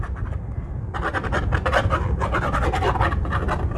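Fine-tip glue bottle's nozzle scratching over the back of a paper die cut as a line of glue is run on. It is faint at first, then a quick run of dry scratches begins about a second in.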